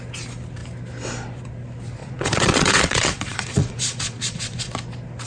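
A deck of oracle cards being shuffled by hand: a quick, loud burst of shuffling about halfway through, lasting about a second, then a single tap and a few soft card ticks.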